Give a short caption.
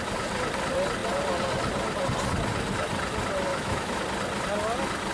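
Steady outdoor traffic noise from a queue of stopped trucks, buses and cars with engines idling, and faint voices of people standing among the vehicles.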